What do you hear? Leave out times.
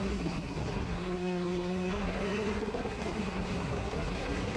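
Racing kart engine heard from on board at speed. Its revs climb steadily down the straights and drop sharply for the corners several times.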